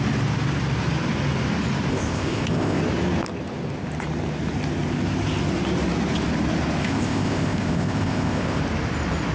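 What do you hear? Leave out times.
Steady low outdoor background rumble.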